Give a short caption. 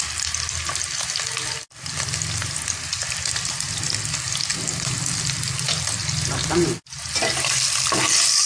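Whole boiled eggs frying in hot oil in a nonstick pan: the oil sizzles and crackles steadily while the eggs are turned over.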